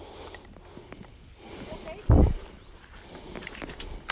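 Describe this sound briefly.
Footsteps through grass and knocks from a handheld action camera, irregular throughout.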